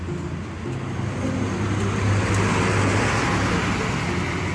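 A Mercedes-Benz intercity coach drives past at close range. Its engine and tyre noise swells as it goes by, loudest about two to four seconds in.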